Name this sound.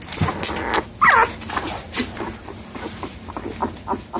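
puppy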